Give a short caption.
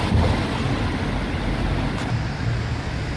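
Street traffic.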